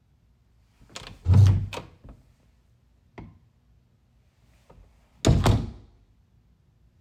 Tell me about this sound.
Sound effects > Objects / House appliances
Bedroom door in a house being closed and opened. Door is a little difficult to shut.